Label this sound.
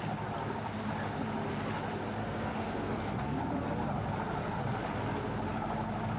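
boat engine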